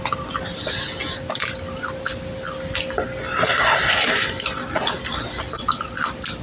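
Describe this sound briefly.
French fries being bitten and chewed close to the microphone: irregular wet mouth clicks and smacks, in clusters, with no steady rhythm.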